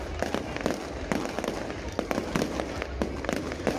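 Aerial firework shells bursting in quick succession, a dense run of sharp bangs about three or four a second over a low rumble.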